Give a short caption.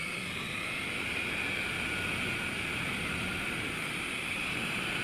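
Small electric toy RC helicopter's motors and spinning rotor blades, held in the hand: a steady whine with a faint hiss of air that swells and eases slightly a few times as the throttle changes.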